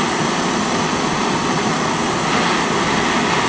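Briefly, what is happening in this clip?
Handheld butane blowtorch lighting with two short bursts.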